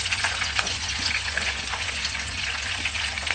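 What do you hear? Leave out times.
Shrimp-topped bread slices in egg batter shallow-frying in hot oil in a wok: a steady sizzle with constant small crackling pops.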